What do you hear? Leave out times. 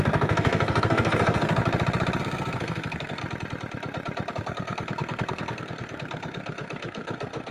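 Small engine of a walk-behind hand tractor running continuously as it tills soil, with a rattling beat.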